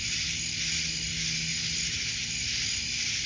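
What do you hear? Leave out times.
Night insect chorus: a steady, high-pitched buzzing with a fast pulsing texture.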